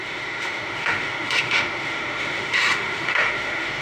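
A spoon stirring pasta in thick white sauce in a steel pan: wet squelching with a few short scrapes and knocks of the spoon against the pan, the sharpest about three seconds in.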